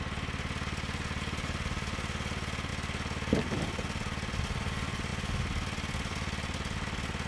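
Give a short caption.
Small gasoline engine of a Woodland Mills HM122 portable bandsaw mill running fast.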